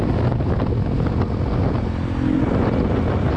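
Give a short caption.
Single-cylinder four-stroke dual-sport motorcycle riding along, its engine note coming through now and then under a constant rush of wind over the microphone.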